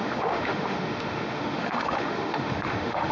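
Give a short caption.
Kayak paddle strokes.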